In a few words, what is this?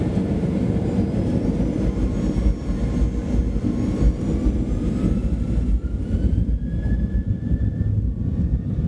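jet engine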